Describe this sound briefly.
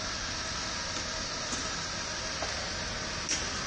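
Small electric drive motors of a model trash-collecting robot boat running steadily with a faint whine as it moves slowly under automatic control, with a few sharp clicks scattered through.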